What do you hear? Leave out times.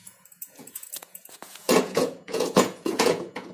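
Glass lid set onto a metal kadai and a silicone spatula knocked against it.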